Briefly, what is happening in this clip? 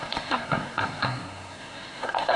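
Clicks and light knocks of vintage toy cars being picked up, turned over and set down on a hard tabletop.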